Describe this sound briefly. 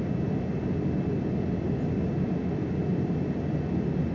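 Steady cabin noise of a Boeing 787-9 on its landing descent, heard from a seat over the wing: Rolls-Royce Trent 1000 engine and airflow noise, even and unchanging, with a faint steady high tone above it.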